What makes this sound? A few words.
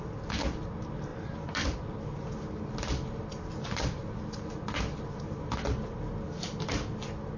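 card holders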